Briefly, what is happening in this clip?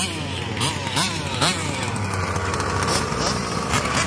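Small engines of 1/5-scale RC buggies revving up and down as the cars race around the field, with the pitch rising and falling continuously.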